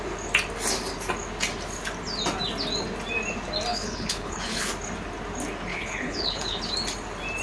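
Birds chirping repeatedly in short, high chirps, several sliding downward, with scattered soft clicks and smacks of people eating rice and curry by hand from steel plates.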